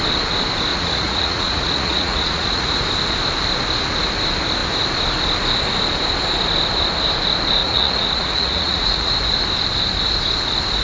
Shilin District, Taipei - Roadside
Cicadas, Dogs barking, Traffic noise, The sound of water, Sony PCM D50 + Soundman OKM II